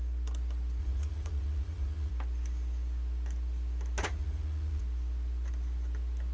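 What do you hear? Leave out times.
Sparse small clicks and taps of a folding Torx key set and a metal airsoft gearbox shell being handled while the shell screws are driven.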